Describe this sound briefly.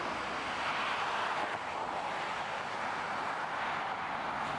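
Continuous motorway traffic: lorries and cars passing below, a steady roar of tyres on the road with a low diesel engine hum from the lorries at times.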